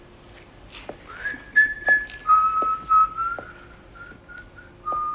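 A person whistling a slow tune: a single clear note that glides up about a second in, moves between a few held notes and ends on one long held note. A few short taps are scattered through it over a faint steady hum.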